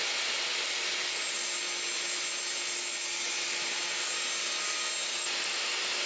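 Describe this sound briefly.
Electric saws cutting cedar boards.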